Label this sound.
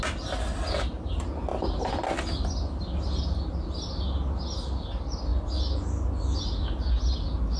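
bird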